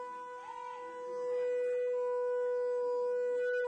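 Conch shell (shankha) blown in one long, steady note that grows louder partway through and stops just before the end.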